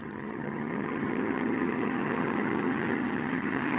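A B-17 Flying Fortress's four Wright R-1820 radial engines droning as the bomber makes a very low pass. The sound builds over the first second, then holds loud and steady as the plane comes right overhead.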